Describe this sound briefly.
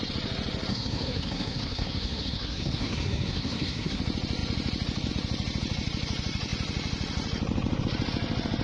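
Engine-driven homemade circular table saw running steadily while its blade rips a log lengthwise into rafters.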